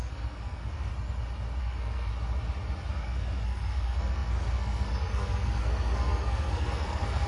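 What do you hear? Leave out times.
CSX diesel freight locomotive approaching with its train, its low engine rumble growing steadily louder as it nears.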